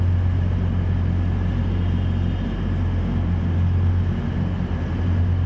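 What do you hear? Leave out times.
Underfloor diesel engines of a Northern class 195 diesel multiple unit running with a steady low drone that barely changes in pitch.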